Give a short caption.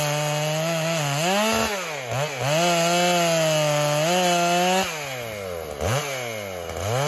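Dolmar PS-7300 two-stroke chainsaw cutting through a large log, the engine held steady under load in the cut, with its pitch rising sharply several times as the chain revs free and dropping again as it bites back into the wood.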